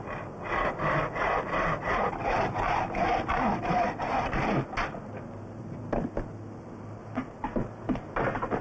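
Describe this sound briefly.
Hand bow saw cutting a log on a wooden sawhorse.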